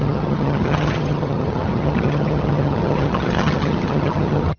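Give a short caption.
Steady rushing of a swollen river running high with flood water.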